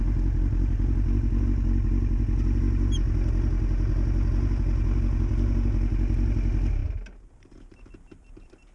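Yamaha FZS1000's inline-four engine idling steadily with the bike at a standstill, then switched off about three-quarters of the way in: the running stops abruptly, leaving only faint clicks and rustles.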